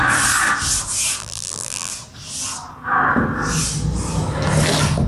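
Blackboard duster scrubbing back and forth across a chalkboard to erase chalk: quick rubbing strokes about three a second, with a short pause about two and a half seconds in before the strokes resume.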